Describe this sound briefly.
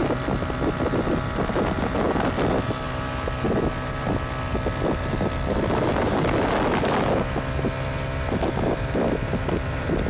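PGO 500i's engine running flat out near top speed, with heavy wind noise.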